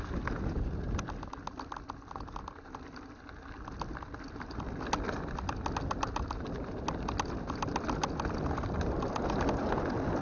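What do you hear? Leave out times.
Mountain bike rolling over a rough gravel track: a constant rattle and clatter of stones and the bike's parts, heard through a handlebar-mounted camera.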